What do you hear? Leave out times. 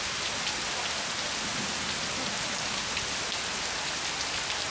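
Steady rain falling, with a few sharper taps of single drops landing close by.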